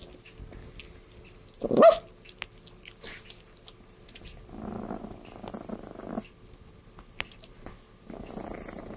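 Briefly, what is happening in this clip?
Two small dogs in a standoff: spells of low, rough growling.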